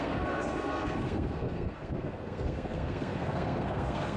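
Airbus (Eurocopter) AS 532 Super Puma helicopter in display flight: the main rotor beats steadily over the noise of its twin turboshaft engines. The sound dips briefly about two seconds in.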